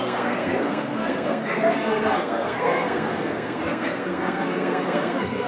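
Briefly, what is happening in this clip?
Many people talking at once in a room, indistinct overlapping chatter with no single voice standing out.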